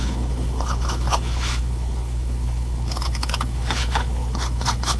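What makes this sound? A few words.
hand tool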